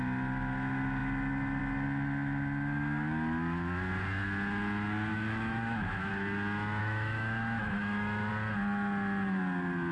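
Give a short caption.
A 2019 Ducati Panigale V4's V4 engine heard from on the bike at racing speed. It revs up hard under acceleration.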